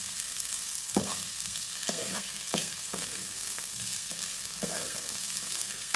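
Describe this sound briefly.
Shrimp, corn and mixed vegetables sizzling in a frying pan, with a steady hiss, while a wooden spatula stirs them, scraping and knocking against the pan now and then.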